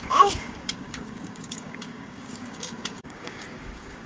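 Light, irregular metallic clinks and ticks from a metal rod and utensils at a wood-fired stove, with a short falling squeak about half a second in.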